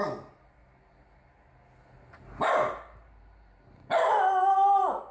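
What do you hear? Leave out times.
Three-month-old chow chow x French bulldog puppy giving alert barks: a quick run of three.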